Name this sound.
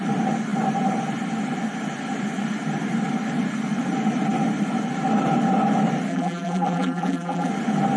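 river rapids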